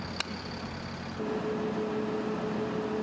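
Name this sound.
engine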